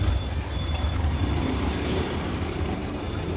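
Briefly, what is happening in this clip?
A spatula stirring diced ridge gourd through thick masala in a nonstick kadhai: soft scraping and shuffling of the vegetable pieces over a steady low rumble.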